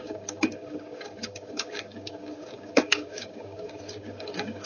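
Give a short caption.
Sewing machine stitching a seam.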